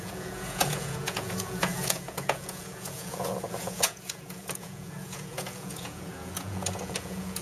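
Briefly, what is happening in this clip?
An HP inkjet all-in-one printer gives off irregular, sharp plastic clicks and knocks as it is worked on, over a steady low hum.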